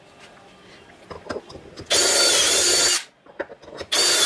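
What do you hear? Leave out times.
Cordless drill boring dowel holes into a wooden board through a dowelling jig.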